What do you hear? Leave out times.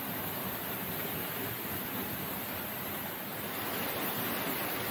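Hinanger waterfall's falling water.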